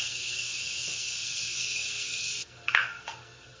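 Morphe Continuous Setting Mist spraying onto the face in one steady hiss of about two and a half seconds, starting and cutting off sharply.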